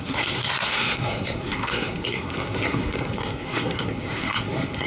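A person biting into a grilled toast burger, the toasted bread crunching in the first second, then quiet chewing with small scattered clicks.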